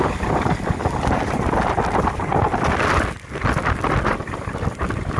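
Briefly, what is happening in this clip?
Narrowboat engine running steadily under way, its even firing pulses continuous, with wind gusting across the microphone.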